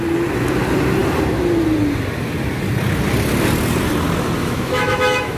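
Street traffic noise with a vehicle engine going past, its pitch falling over the first two seconds. A short, steady tone sounds about five seconds in.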